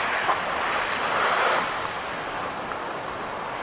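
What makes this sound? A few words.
waves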